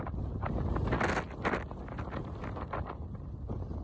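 Wind buffeting the phone's microphone: a loud, low rumble with irregular gusty flares.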